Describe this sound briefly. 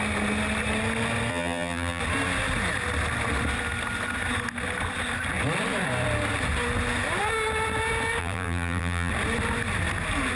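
RC boat's brushless electric motor whining under throttle, heard onboard.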